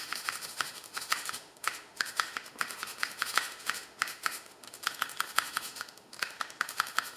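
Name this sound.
lock pick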